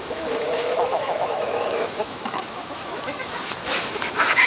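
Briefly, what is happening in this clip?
Goats bleating several times.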